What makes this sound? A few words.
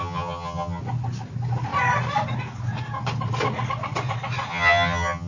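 chicken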